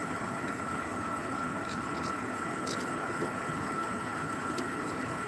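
Trane XC95M modulating gas furnace running steadily at low fire: an even mechanical rushing with a steady high-pitched whine in it. A few faint ticks come in the middle.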